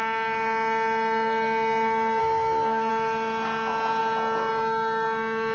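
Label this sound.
ship horn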